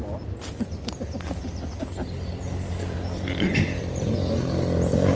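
A vehicle engine approaching, its low steady hum growing louder over the last second or so, with a single cough about three and a half seconds in.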